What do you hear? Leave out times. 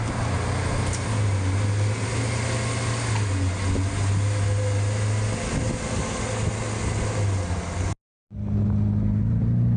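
Lamborghini Aventador's naturally aspirated 6.5-litre V12 idling and blipped again and again.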